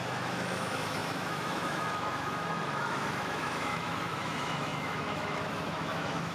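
A motor vehicle's engine running steadily with a low, even hum, over street traffic noise.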